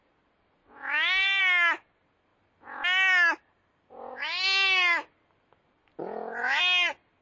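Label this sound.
cat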